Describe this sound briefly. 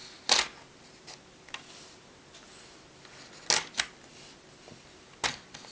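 Sharp plastic clicks and taps from a Lego model tank being handled and pressed, about ten of them at irregular intervals, with faint handling noise between.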